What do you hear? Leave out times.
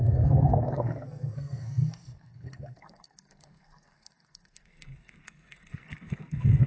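Scuba diver breathing through a regulator underwater.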